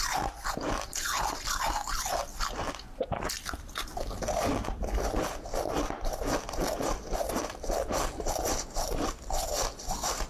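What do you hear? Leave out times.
Close-miked biting and chewing of frost-covered frozen pink balls: a dense run of crisp, rapid crunches, broken by a few brief pauses.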